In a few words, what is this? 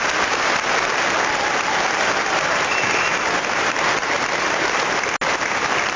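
applause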